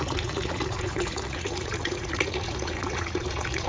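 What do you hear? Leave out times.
Dolphin statue fountain pouring a thin stream of water from its mouth into a garden pond, a steady splashing trickle.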